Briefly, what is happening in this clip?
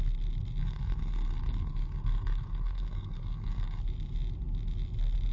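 Car driving along a country lane, heard from inside the cabin: a steady low rumble of engine and tyre road noise.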